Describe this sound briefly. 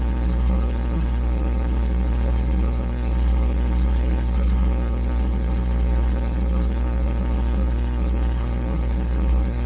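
Steady 60 Hz electrical mains hum with many evenly spaced overtones and a hiss of static. It runs without change and covers any sound from the ring.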